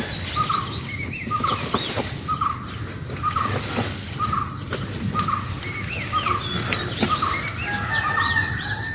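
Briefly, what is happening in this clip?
Birds calling.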